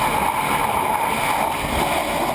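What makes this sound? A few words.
tire burnout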